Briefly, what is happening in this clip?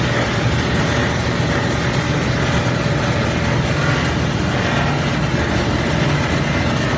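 A 2900 mm CPP cast film line running steadily.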